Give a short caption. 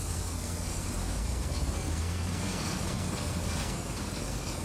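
Heavy construction machinery, a backhoe loader and dump trucks, running with a deep steady diesel engine rumble.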